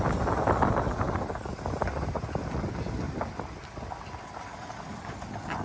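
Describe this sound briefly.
Wind buffeting the microphone.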